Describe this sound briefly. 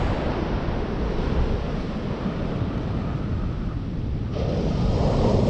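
Ocean surf breaking and washing up a sandy beach, a steady low rumble under the hiss of the wash.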